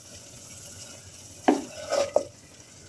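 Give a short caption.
Spatula stirring and scraping green herb paste around a metal pan in many short, irregular strokes, over a faint sizzle of the paste frying.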